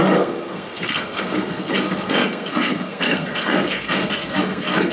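Hand ratchet clicking in short repeated strokes, about two to three a second, as a bolt is run in on the fuel cell's sump mounting plate. A sharper knock comes right at the start.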